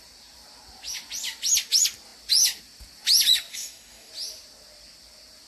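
A small songbird chirping a run of short, high notes in quick groups, starting about a second in and stopping about four seconds in.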